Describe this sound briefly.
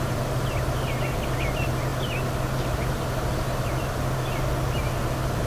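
Birds chirping in short, quick high notes over a steady low hum.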